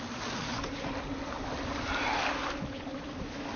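Small waves washing and splashing around a fishing kayak as it is launched off a sandy beach, with a louder rush of water about two seconds in. Wind rumbles on the microphone throughout.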